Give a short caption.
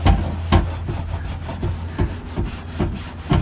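An old rag wet with automatic transmission fluid rubbing back and forth over the plastic hood of a Husqvarna lawn tractor, a continuous scratchy wiping, with a few sharp knocks now and then.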